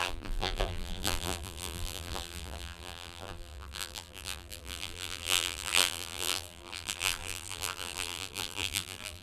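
Gold foil trading-card pack being torn open and crumpled by hand: a run of crinkling and crackling, with louder bursts about five and a half seconds in and again near the end.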